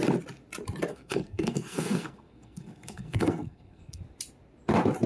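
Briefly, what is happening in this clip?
A cardboard box being opened by hand: packing tape torn and peeled off and cardboard flaps scraped and pulled open, making irregular rips, scrapes and crackles.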